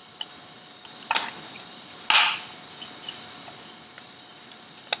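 Metal turbocharger parts knocking and clinking together as they are handled: two sharp clinks about a second apart, the second the louder, among a few light ticks, with one more click near the end.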